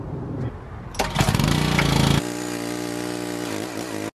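Small gas engine of a pressure washer running steadily. About a second in, a loud rush of noise joins it for about a second, likely the spray starting, before the engine runs on at a steady, different pitch. The sound cuts off abruptly near the end.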